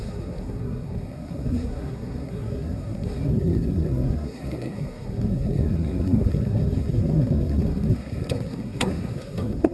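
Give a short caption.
Wind buffeting the microphone in uneven gusts over choppy water beside a small boat.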